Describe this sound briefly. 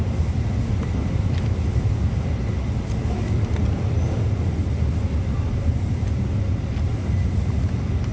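An empty coal train hauled by CC 202 diesel locomotives passing, a steady low rumble of engines and wagons.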